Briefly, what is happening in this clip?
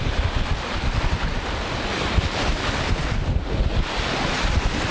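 Strong wind buffeting the camera microphone: a loud, gusty rumble and rush that rises and falls throughout.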